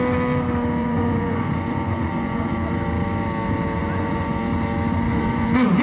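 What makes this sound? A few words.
motorcycle engine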